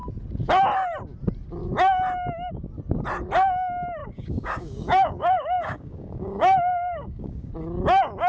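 Small dog howling: a run of about nine short, high howls with an arching pitch, coming in quick pairs and triples near the middle and end.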